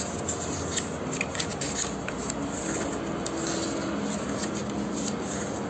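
Paper pages of a small handmade book being turned by hand: crisp rustling with scattered clicks, the sharpest about one and a half seconds in.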